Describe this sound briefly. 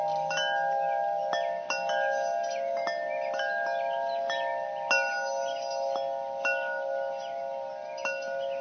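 Wind chimes ringing without pause. Frequent overlapping strikes keep a cluster of long, steady tones sounding, with higher notes chiming in and out.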